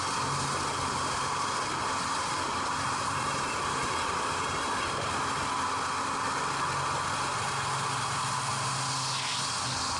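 MX2 aerobatic aircraft's piston engine and propeller running steadily in flight, heard from an onboard camera with heavy wind rush over the microphone.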